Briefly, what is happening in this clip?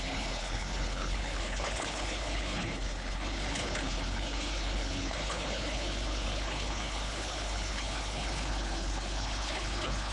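JCB Sitemaster backhoe loader's diesel engine running steadily under load while its bucket tears a tree stump and roots out of the ground, with crackling and snapping of roots and soil.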